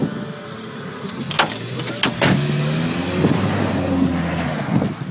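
Toyota Tacoma's four-cylinder engine through a Flowmaster Super 44 muffler, revving up and down as the truck spins through snow and passes close by. About one and a half seconds in, three sharp knocks cut through, louder than the engine.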